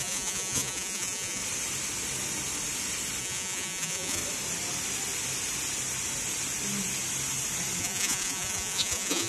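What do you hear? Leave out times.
Steady hiss and low hum of a running automatic box cartoning machine and its conveyor, with a few faint clicks of cardboard boxes being handled.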